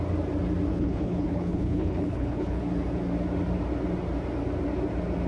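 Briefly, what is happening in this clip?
Running noise inside an MTR M-Train subway car: a steady rumble and hiss under a constant electrical hum.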